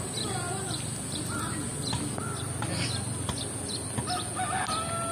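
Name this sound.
rooster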